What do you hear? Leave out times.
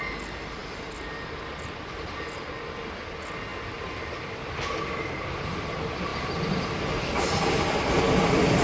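A modern diesel railcar approaches and passes close by, getting steadily louder to a peak of engine and wheel noise over the rails.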